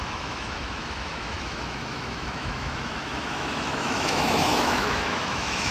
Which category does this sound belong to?
Sound effects > Vehicles